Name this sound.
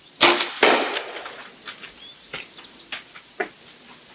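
bow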